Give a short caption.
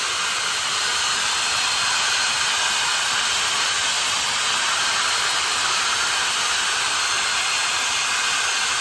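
Westinghouse J34 axial-flow turbojet running steadily at a constant speed: a loud, even rush of air with a faint high whine, most of the sound in the upper range.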